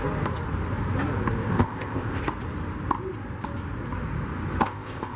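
Rubber handball ("big blue") being slapped by hand and smacking off a concrete wall and court during a one-wall handball rally: a series of sharp, brief smacks, the loudest about two, two and three-quarter, three and four and a half seconds in.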